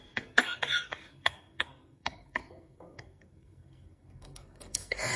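Light knocks and taps on the glass panes of a locked French door, a quick run of sharp clicks that slows and thins out, with faint muffled talk through the glass. About four and a half seconds in, a click and a sudden rise of outdoor background noise as the door is opened.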